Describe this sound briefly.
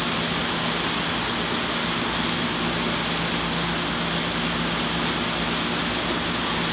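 Steady mechanical hum with a constant hiss over it, unchanging throughout.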